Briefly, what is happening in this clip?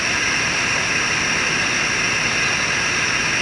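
Steady faint hiss of room tone, unchanging throughout, with no distinct sounds.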